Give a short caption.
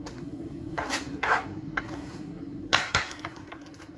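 Kitchen knife chopping onions on a plastic cutting board.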